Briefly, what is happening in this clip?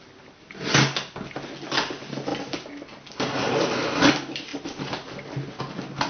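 Cardboard parcel being opened and unpacked by hand: scraping, tearing and rustling of cardboard and paper packing material, in irregular bursts with sharp clicks.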